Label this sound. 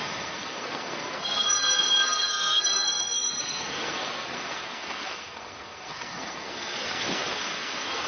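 ocean waves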